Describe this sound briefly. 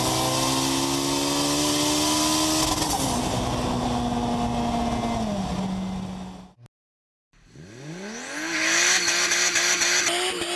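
A car engine pulling hard at high speed, heard from inside the cabin.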